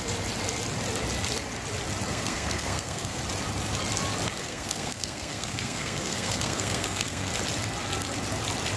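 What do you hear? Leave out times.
Steady rain falling on shallow floodwater: an even hiss of drops with no pitch.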